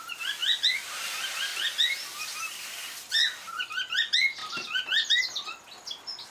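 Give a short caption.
Several domestic canaries singing in a cage: continuous fast strings of short, rising chirping notes overlapping one another, with a few short clicks among them.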